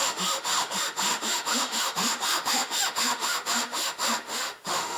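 A Japanese back saw cutting the pins of a dovetail joint in a hardwood board, at about two steady strokes a second. The strokes stop shortly before the end.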